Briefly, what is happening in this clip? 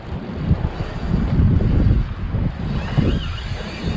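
Strong wind buffeting the microphone on an open boat at sea, a loud, uneven low rumble.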